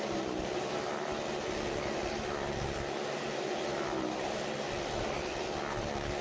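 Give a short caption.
Several motorcycles circling the vertical wooden wall of a well-of-death drum, their engines running in a steady, continuous drone.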